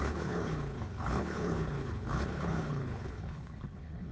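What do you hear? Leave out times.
2017 Harley-Davidson Street Glide's Milwaukee-Eight V-twin running through stock headers and Tab Performance aftermarket slip-on mufflers.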